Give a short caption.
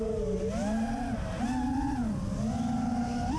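FPV racing quad's brushless motors and 3.5-inch HQProp Ethix P3.5 propellers whining as it flies, the pitch swelling and dipping with the throttle and jumping up in a few quick punches. A rush of wind runs underneath, heard from the camera mounted on the quad.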